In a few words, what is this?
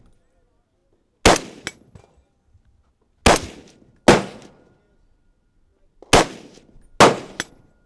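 rifle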